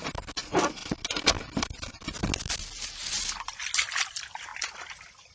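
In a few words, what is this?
water splashing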